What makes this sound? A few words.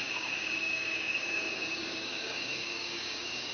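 hum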